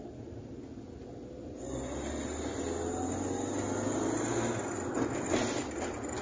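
Fiat 147 race car's engine heard from inside the cabin, running low and steady at first, then pulling away about one and a half seconds in, with the revs rising and the sound getting louder.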